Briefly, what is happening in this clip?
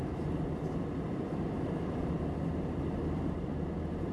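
Airbus A320 passenger cabin noise in flight: a steady low engine drone mixed with rushing airflow, heard inside the cabin, unchanging throughout.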